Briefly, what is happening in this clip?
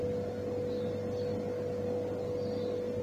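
A steady, unchanging hum: one pure mid-pitched tone with a fainter low hum beneath it, holding level throughout.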